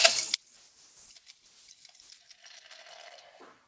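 The tail of a man's voice in the first half second, then near silence: no sound of the bead chain pouring out comes through.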